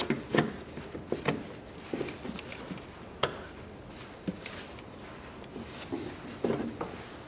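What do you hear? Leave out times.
Hand work in a car's engine bay around the coolant expansion tank and its hoses: irregular clicks, knocks and clunks of plastic and metal parts being handled and fitted.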